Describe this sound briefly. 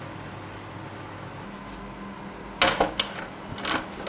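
Hand socket ratchet tightening a nut onto a bolt through a board.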